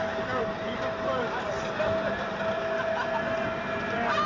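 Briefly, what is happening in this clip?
Voices in the loading station of a Vekoma SLC suspended looping coaster over a steady hum.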